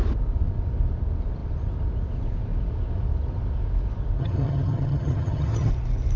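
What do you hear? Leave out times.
Steady low rumble of wind and moving water on an open boat.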